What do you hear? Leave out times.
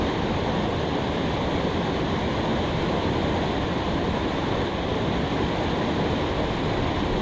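Mountain waterfall: water pouring down a high rock face and over boulders, a steady, unbroken rush of falling water.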